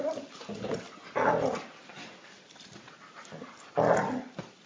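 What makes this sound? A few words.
dog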